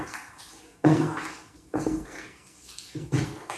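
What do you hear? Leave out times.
Cooked spaghetti being scraped out of a plastic colander into a pan with a utensil: a dense run of clattering and scraping.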